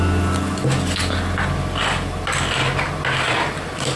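A clear jelly nail-stamping stamper pressed and rocked on a metal stamping plate, giving a run of short soft scuffs and clicks, over a steady low hum.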